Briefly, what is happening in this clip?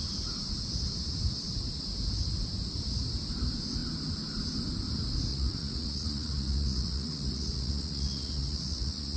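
Steady, high-pitched drone of cicadas, with a faint even pulsing in the upper part of the whine.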